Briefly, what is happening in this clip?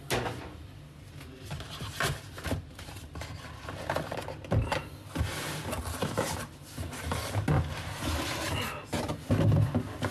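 Cardboard packaging being handled and opened by hand: a run of taps, clicks and rustles of cardboard and paper.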